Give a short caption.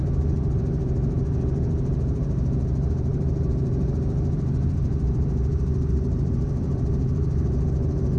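Robinson R44 Raven II helicopter in cruise flight, heard inside the cabin: the steady drone of its six-cylinder piston engine and rotor.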